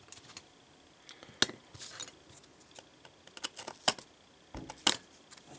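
Irregular sharp metallic clicks and taps, about a dozen, as a small metal hand tool works against the bent aluminium corner of an iPad Air's frame. The loudest come between about one and five seconds in.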